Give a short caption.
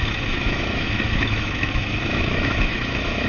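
Massey Ferguson quad bike engine running steadily while the bike is ridden, picked up by a camera mounted on the machine.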